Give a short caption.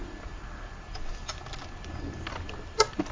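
Typing on a computer keyboard: quiet, irregular keystrokes in short runs, with pauses between them.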